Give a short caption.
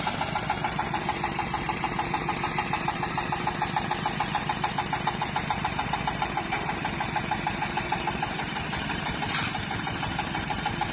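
Engine of a small hydraulic dump carrier running at a steady idle with an even, pulsing beat.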